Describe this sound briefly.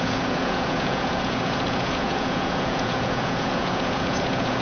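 A steady low mechanical hum with a constant buzz in it, and a few faint light ticks.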